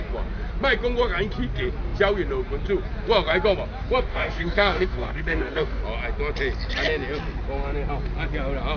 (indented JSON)
{
  "title": "Wanhua District, Taipei city, Taiwan - The crowd discuss Lotto number",
  "date": "2012-11-10 15:32:00",
  "latitude": "25.04",
  "longitude": "121.50",
  "altitude": "9",
  "timezone": "Asia/Taipei"
}